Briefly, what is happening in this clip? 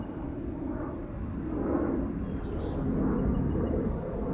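Steady low rumble of distant road traffic, with a few faint high bird chirps now and then.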